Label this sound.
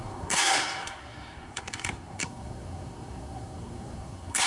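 air rifle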